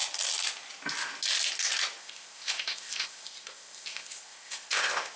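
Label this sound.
plastic wrapper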